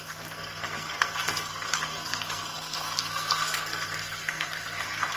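Hot oil poured from a stainless steel saucepan into a glass jar of onion seeds, harmal seeds, chopped green pepper and crushed red garlic, sizzling steadily with small crackles as it fries the ingredients.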